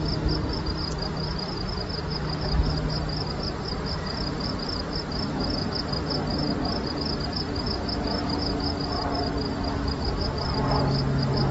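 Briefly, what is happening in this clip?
Honey bees buzzing around an open hive, a low hum that swells and fades as bees fly past, with an insect's fast, evenly pulsing high trill going on steadily behind it.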